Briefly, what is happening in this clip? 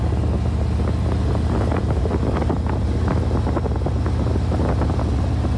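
Harley-Davidson touring motorcycle's V-twin engine running steadily at cruising speed, heard from the rider's seat. Wind buffets the microphone throughout.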